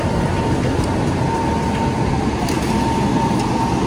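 Steady background noise of a large store: a low rumble with a faint steady tone. There is one short click near the end.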